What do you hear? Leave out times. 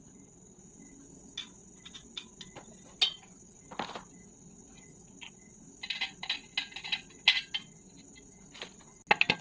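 Thin metal tubes of a mirror stand's frame being handled and fitted together by hand: irregular clicks, knocks and short bursts of clattering.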